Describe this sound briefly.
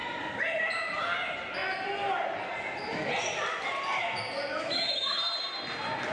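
A basketball bouncing on a hardwood gym floor amid many overlapping voices of players and spectators, all echoing in a large gym.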